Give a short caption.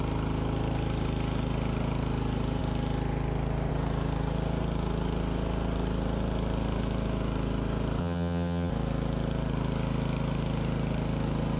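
Biltema CST 7113 snowblower's Loncin 375 cc single-cylinder four-stroke engine running steadily as the machine is walked across gravel.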